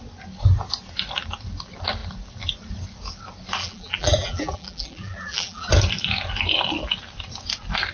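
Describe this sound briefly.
Ready-made pani puri discs deep-frying in hot oil in a kadai: a continual fine crackle and sizzle, with several loud hissing surges.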